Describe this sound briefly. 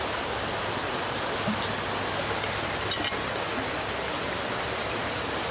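Steady rushing of a shallow, rocky stream, with a few sharp clicks of stone.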